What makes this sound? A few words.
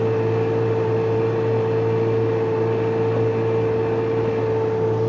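boat engine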